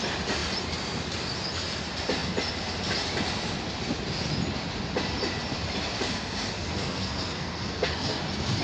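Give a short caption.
Freight cars of a CN train rolling steadily past: continuous wheel-on-rail rumble with irregular clicks and clanks as the wheels run over the rail joints.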